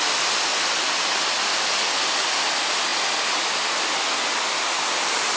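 Steady rushing of a large waterfall, white water pouring down rocky cascades.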